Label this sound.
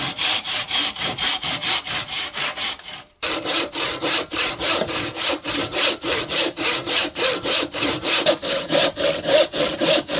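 handsaw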